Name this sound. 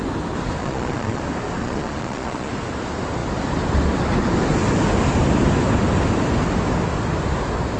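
ocean surf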